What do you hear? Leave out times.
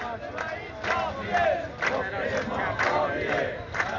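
A crowd of protesting retirees shouting slogans in unison.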